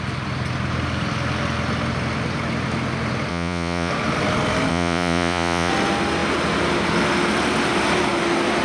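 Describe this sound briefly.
Fendt tractor with a silage trailer approaching on a lane, its engine running and growing louder as it draws near.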